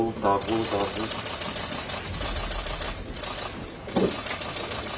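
Press camera shutters firing in rapid bursts of fast clicks, stopping and starting several times. A few brief words from a man's voice come at the start and near the end.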